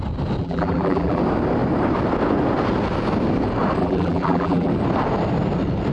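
Sport motorcycle riding at speed, heard as a steady rush of wind on the helmet camera's microphone with engine and road noise beneath it. It grows louder about half a second in.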